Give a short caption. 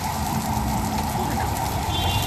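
Gas burner under an iron wok running with a steady low roar.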